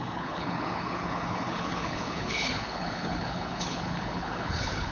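Steady engine noise of construction machinery running, with a low hum throughout. A few short, sharp sounds break through, about halfway in and again near the end.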